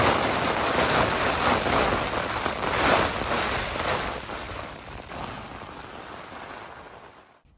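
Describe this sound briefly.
Strong wind and heavy rain battering a Hilleberg Soulo tent, heard from inside as a loud rushing noise that swells in gusts.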